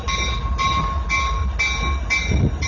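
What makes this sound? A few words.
locomotive bell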